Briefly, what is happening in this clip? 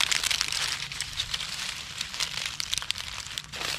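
Dry fallen leaves crackling and rustling as a baby macaque handles and picks through them while foraging.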